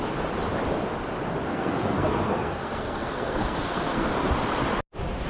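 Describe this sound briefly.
Small sea waves washing onto a sandy shore in a steady surf wash, with wind buffeting the microphone.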